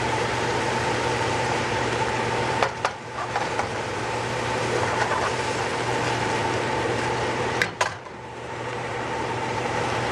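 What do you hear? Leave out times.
Baby bok choy cooking in a hot sauté pan with wine and soy sauce: a steady sizzle and simmer with a constant hum underneath. A few brief knocks break in now and then.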